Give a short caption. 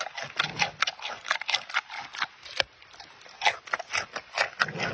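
Giant panda biting and chewing a raw carrot, crisp crunching in repeated bursts of rapid cracks.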